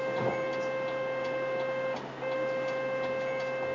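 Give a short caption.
Inside a moving city bus.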